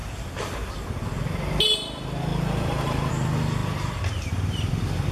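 A short vehicle horn toot about one and a half seconds in, followed by a motor vehicle's engine running steadily.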